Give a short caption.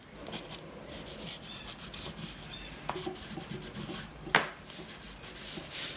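Oil pastel rubbed and scraped across paper in many short strokes, a dry scratchy rubbing.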